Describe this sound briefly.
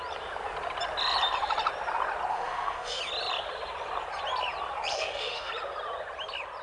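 Nature ambience.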